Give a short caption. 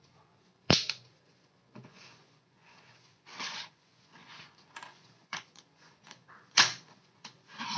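Irregular sharp clicks and snaps as a plastic opening pick is worked along the seam of an Amazon Kindle's case, prying the bezel's plastic clips apart.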